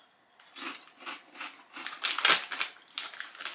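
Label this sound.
chip bag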